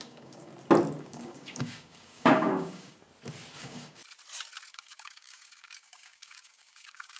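Thinner poured from a bottle onto a rag twice in quick loud gushes, then a faint scratchy rubbing as the rag wipes the bare metal floor panel.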